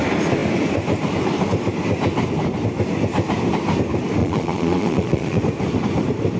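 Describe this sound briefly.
Express passenger train hauled by a WAP-4 electric locomotive, running through a station without stopping.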